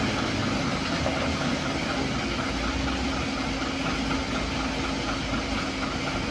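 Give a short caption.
Heavy diesel engines of a loaded dump truck and a motor grader running steadily at low revs, with no revving, and a faint, even, fast ticking over the hum.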